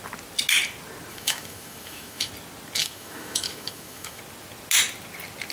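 Sharp plastic clicks and light handling noises as the snap-on plastic cover of a small bed switch is pressed into place, with the two loudest clicks about half a second in and near the end.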